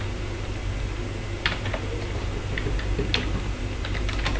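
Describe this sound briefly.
Computer keyboard being typed on: faint, irregularly spaced keystrokes, over a steady low hum.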